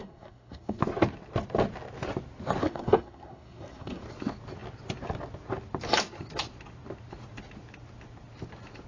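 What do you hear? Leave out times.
Plastic radiator fan shroud being worked up and out of a tight fit in the engine bay.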